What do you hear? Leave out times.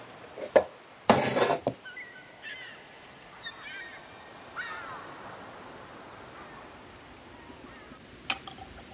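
Metal kerosene-lamp parts (the brass burner and the font) clinking and knocking on a wooden table as they are handled.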